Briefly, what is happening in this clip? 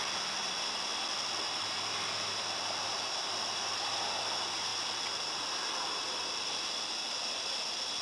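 Crickets chirping in a steady, unbroken chorus of high trills, over an even background hiss.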